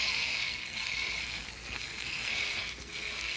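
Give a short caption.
Small geared electric motor of a toy tractor whirring as it drives along, pulling a loaded trailer.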